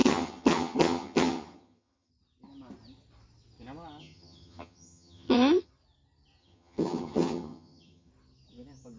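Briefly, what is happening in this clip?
Hammer driving nails into corrugated metal roofing sheets, fastening them down so the wind can't lift them.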